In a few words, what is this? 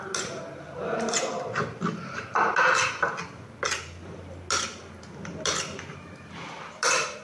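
meat marinating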